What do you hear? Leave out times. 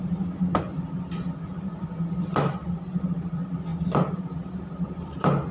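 A chef's knife chopping through carrot onto a plastic cutting board.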